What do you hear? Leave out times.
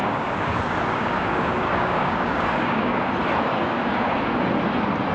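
Jet airliner engines running, a steady, even rush of noise that holds at one level throughout.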